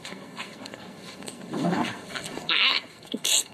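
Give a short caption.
Dogs play-fighting.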